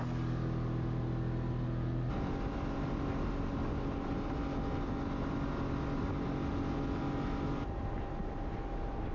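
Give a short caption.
Yamaha F250 four-stroke V6 outboard accelerating out of idle.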